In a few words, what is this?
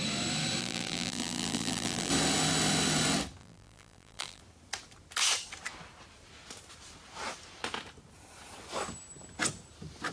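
cordless drill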